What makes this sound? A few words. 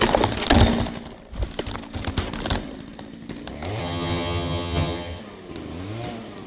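motor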